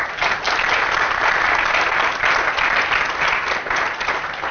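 Audience applauding: a burst of many hands clapping that starts at once and dies away near the end.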